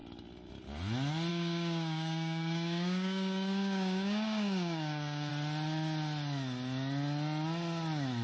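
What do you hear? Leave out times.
Chainsaw cutting through the trunk of a small standing tree, its engine revving high and repeatedly dipping in pitch as the chain bites into the wood.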